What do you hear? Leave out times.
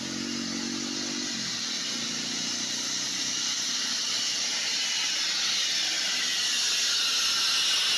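Tadano mobile crane truck's diesel engine working under load through a hairpin climb, with a loud jet-like whine over the engine that is likened to an aircraft.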